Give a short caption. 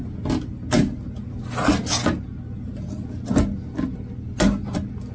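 Clear acrylic bag organizer case being handled.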